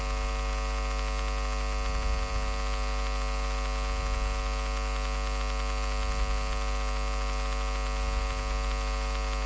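Steady electrical mains hum, a stack of even tones over a faint hiss.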